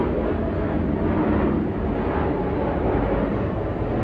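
Steady low rushing hum with no distinct clicks or knocks, an unchanging background noise such as a fan or motor running.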